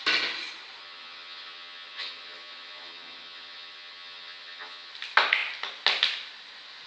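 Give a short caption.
Potato pieces deep-frying in hot oil in a small pan, a steady sizzle throughout, with a slotted spatula knocking and scraping against the pan several times.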